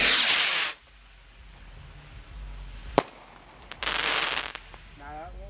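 A ground-set consumer firework tube firing: a loud hissing whoosh of about a second as a shot launches, a single sharp pop about two seconds later, then a second, shorter hissing launch near the end.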